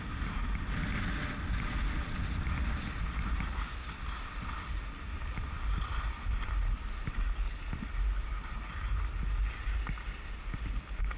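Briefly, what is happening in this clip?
Skis sliding and scraping over packed snow, with wind buffeting the camera microphone in a low, uneven rumble.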